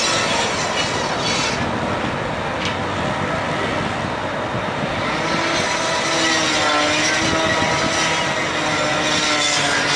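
Loud, steady drone of running motorized fire equipment, with an engine hum that settles and grows stronger from about six seconds in.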